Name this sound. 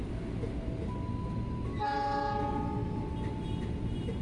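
train horn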